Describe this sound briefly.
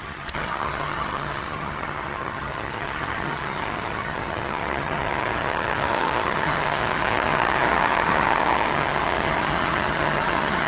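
Steady outdoor rushing noise.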